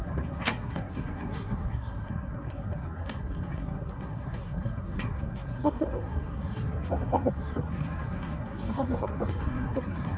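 Backyard hens feeding, clucking softly in short runs, with small ticks of beaks pecking at food scraps on the ground. A steady low hum runs underneath.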